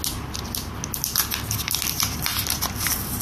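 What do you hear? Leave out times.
Clear protective plastic wrap being peeled off the back of a new smartphone, crinkling and crackling irregularly.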